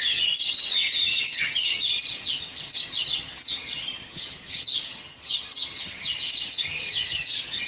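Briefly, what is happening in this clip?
Dawn chorus: many small birds chirping and twittering densely and without a break, overlapping calls in a high register.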